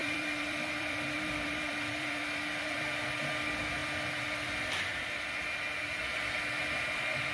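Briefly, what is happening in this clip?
Plastics-processing machine running steadily.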